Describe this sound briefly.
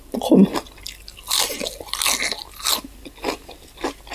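Close-miked chewing of crisp raw endive leaf and grilled pork: irregular small crunches and wet mouth clicks.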